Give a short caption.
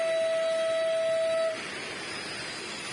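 Train noise from an approaching Czech Railways class 362 electric locomotive hauling coaches.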